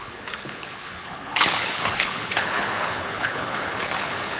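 Ice hockey play in a rink: sharp clacks and knocks of sticks and puck, the loudest hit about one and a half seconds in, followed by a steady high hiss.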